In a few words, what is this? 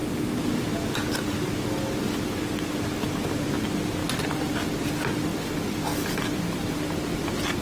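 circuit board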